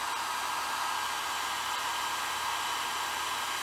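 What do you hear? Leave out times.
Dyson-style hair dryer switched on at its first, lowest setting and blowing steadily: a rush of air with a steady high motor whine.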